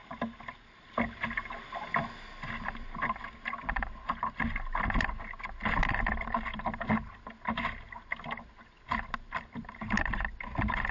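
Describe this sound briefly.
Water splashing against a stand-up paddleboard as it is paddled, heard close from the board's deck.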